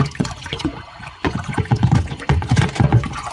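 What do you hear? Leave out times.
Water splashing and dripping as plastic Dyson vacuum cleaner parts are washed by hand, with irregular knocks of plastic against plastic.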